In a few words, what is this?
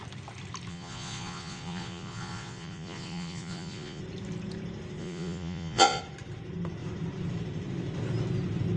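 pouring water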